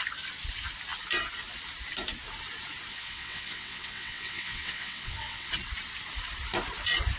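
Gram-flour-battered masala peanuts frying in hot oil in a steel kadai: a steady high sizzle as fresh handfuls are dropped in, with a few light clinks of the steel slotted ladle against the pan.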